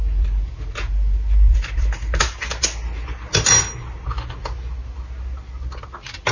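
Plastic pouch of chocolate glaze being handled and opened by hand: scattered crinkles and small clicks, with one sharp, louder crackle about three and a half seconds in.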